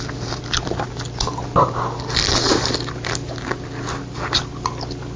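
A person eating steamed red snow crab: sparse small clicks and crunches of shell and chewing, with a brief sucking slurp of meat from the shell about two seconds in.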